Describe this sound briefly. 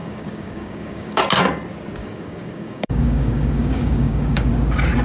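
Hacksaw cutting through a wooden dowel in quick back-and-forth strokes, in several runs with short pauses between them.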